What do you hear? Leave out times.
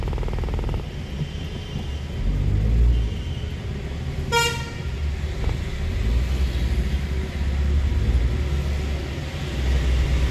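Steady low rumble of a car's engine and tyres heard from inside the cabin while driving slowly in town traffic.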